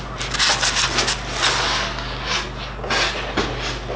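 Rigid foam insulation boards and wooden panels being slid and stacked by hand: irregular scrapes, rubs and light knocks.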